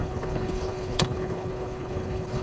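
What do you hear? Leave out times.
Electric trolling motor humming steadily as the bass boat creeps along, over low wind buffeting on the microphone.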